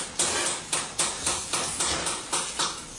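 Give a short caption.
AM-10 pneumatic terminal crimping machine clacking repeatedly.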